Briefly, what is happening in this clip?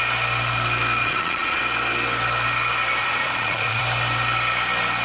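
Small benchtop belt sander running steadily while a piece of wood is held against the belt to sand its edges.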